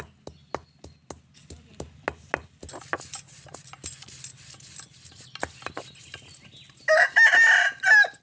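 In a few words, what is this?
rooster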